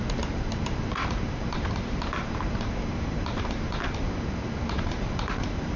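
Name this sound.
computer keyboard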